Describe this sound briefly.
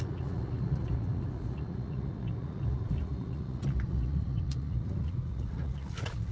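Car driving, heard from inside the cabin: a steady low road and engine rumble, with a few light clicks and rattles scattered through it.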